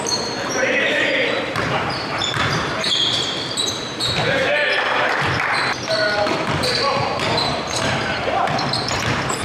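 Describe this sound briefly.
Basketball being dribbled on a hardwood gym floor, bouncing again and again, amid indistinct shouts of players in the hall.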